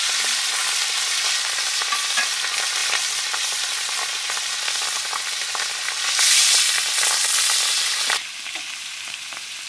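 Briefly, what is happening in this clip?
Pangas fish pieces sizzling in hot oil in a black iron kadai, with a metal spatula scraping and clicking against the pan as the pieces are turned.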